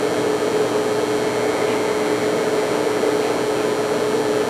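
Room tone: a steady electrical hum over a soft hiss, unchanging throughout.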